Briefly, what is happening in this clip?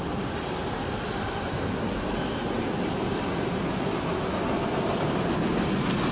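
Freight train of tank cars rolling past below, a steady rumble of steel wheels on rail with a clickety-clack of wheels over the rail joints.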